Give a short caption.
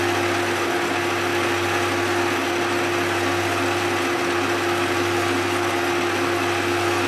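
Milling machine spindle running as an indexable cutter mills a brass hammer head.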